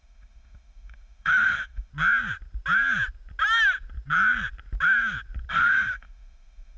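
Seven loud, harsh raven caws in an even series, about three every two seconds; the fourth is higher-pitched than the rest.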